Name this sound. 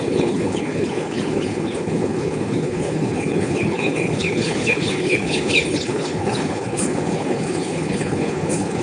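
bird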